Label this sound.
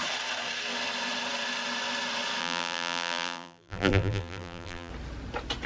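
blender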